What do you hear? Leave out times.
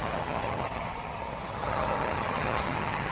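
Road traffic on a multi-lane city street: a steady wash of tyre and engine noise as cars pass one after another, swelling and easing as each goes by.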